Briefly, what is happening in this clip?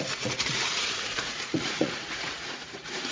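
Handling noise as black metal hairpin legs are set down on a wooden shelf board: a few light knocks of metal on wood over a rustling background.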